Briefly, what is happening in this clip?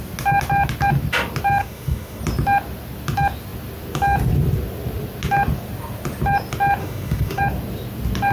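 Samsung SGH-T319 flip phone's keypad tones: short beeps, one for each key press as numbers are keyed in, mostly all at the same pitch and coming in quick runs.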